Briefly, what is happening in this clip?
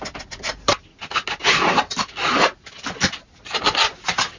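Metal spatula scraping and smoothing plaster adhesive along plaster mouldings on a wall, in short irregular strokes.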